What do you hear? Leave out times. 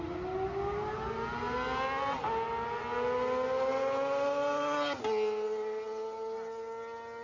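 Kawasaki ZX-25R 250 cc inline-four with a Leo Vince GP Corsa Evo short full-system exhaust, accelerating hard away.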